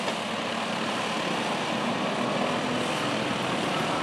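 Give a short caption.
Several go-kart engines running as the karts lap the track, their pitch rising and falling as they accelerate and brake through the corners, the sound swelling as karts pass close and fading as they move away.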